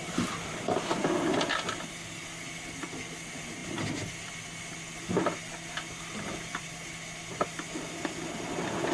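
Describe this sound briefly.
Irregular clicks, knocks and short scraping rasps as a sewer inspection camera and its push cable are pulled back through a kitchen drain line, over a steady hiss and faint hum.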